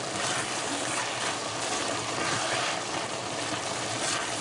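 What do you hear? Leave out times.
Squash and chicken curry sizzling and simmering in a metal pot while a spatula stirs it, with a few brief scrapes of the spatula against the pot.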